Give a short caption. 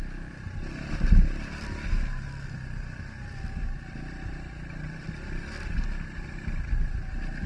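Enduro dirt bike's engine running under rider throttle, its pitch rising and falling as it rides over a rutted dirt track.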